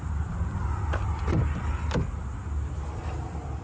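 A car door being handled: a few short clicks and knocks, the sharpest about one and a half seconds in, over a low steady rumble.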